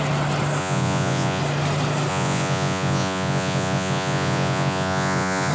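300 hp Mercury Verado outboard pushing a pontoon boat along at a steady speed: an even low drone that neither rises nor falls, under a faint hiss.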